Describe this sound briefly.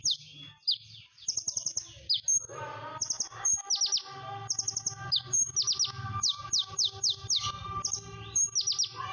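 Male purple-throated sunbird singing: rapid, high-pitched chirping trills in quick bursts, one after another with barely a pause.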